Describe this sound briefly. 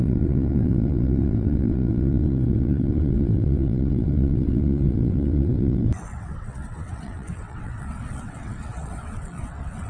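Wheel loader's diesel engine rumbling as it pushes snow.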